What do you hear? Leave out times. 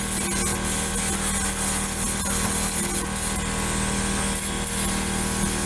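Angle grinder running against steel without pause, a steady grinding noise.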